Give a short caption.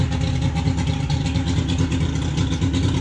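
An engine idling steadily, with a low, even hum.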